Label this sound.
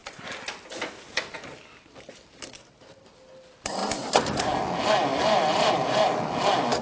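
starter motor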